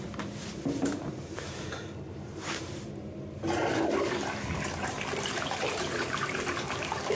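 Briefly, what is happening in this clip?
Toto toilet flushing.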